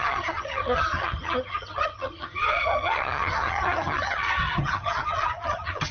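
People laughing loudly and continuously, with a few low thumps near the end before the sound cuts off suddenly.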